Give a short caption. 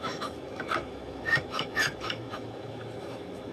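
Light handling clicks and taps of the plywood workpiece against the 3D-printed mortising jig, scattered over near silence.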